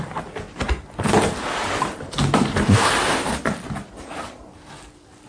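Rustling and crinkling of plastic wrap and a paper card being handled inside a cardboard box. It comes in several irregular bursts, loudest in the middle, and dies away over the last couple of seconds.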